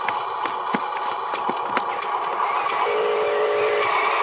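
Steady electric whine of the motors and gears of a Huina radio-controlled excavator and dump truck, with scattered sharp clicks in the first two seconds. A second, lower whine joins about three seconds in.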